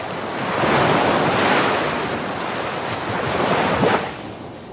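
Ocean surf: waves breaking and washing in, swelling twice and fading out near the end.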